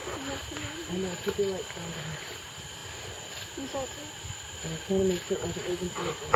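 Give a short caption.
Steady, high-pitched trilling of crickets.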